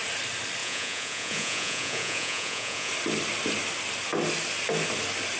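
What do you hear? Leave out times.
Mutton pieces sizzling as they fry in oil with onions in a kadhai, with a steady hiss. A wooden spatula stirs the meat, knocking and scraping against the pan a few times.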